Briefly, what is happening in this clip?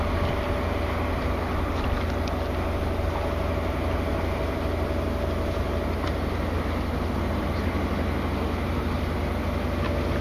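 Steady low rumble of wind on the microphone.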